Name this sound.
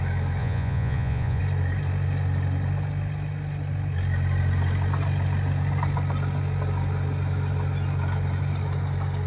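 bulldozer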